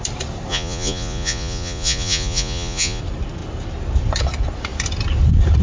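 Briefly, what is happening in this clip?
Light scattered clicks and rattles of a battery jump-starter pack and its clamp cables being handled.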